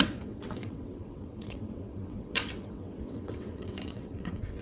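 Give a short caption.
Plastic LEGO bricks handled and pressed together on a table: scattered sharp clicks and taps.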